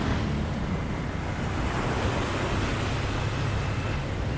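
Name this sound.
wind noise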